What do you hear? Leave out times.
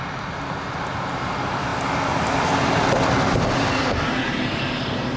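A large passenger vehicle driving past close by.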